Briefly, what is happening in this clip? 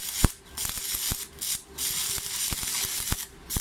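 Stick-welding arc from a 2.4 mm Powerfix electrode at 120 A on a Stahlwerk AC/DC 200 inverter welder, laying a butt weld in 4 mm flat steel: a steady crackling hiss with sharp pops, dipping briefly several times as the arc length changes.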